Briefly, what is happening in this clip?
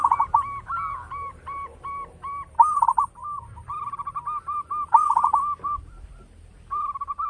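Zebra dove (perkutut) cooing.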